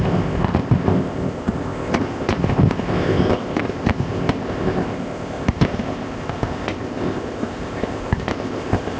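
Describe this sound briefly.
Fireworks display: aerial shells bursting in rapid succession, many sharp bangs close together over a steady dense din of blasts.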